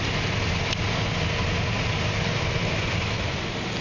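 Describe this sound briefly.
Claas Lexion 595 combine harvester running steadily while harvesting corn, heard from the cab.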